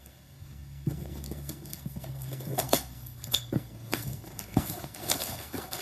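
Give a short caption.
Cardboard packaging insert being handled and worked at with fingers and a pocket knife: scattered clicks, taps and scrapes, over a low steady hum.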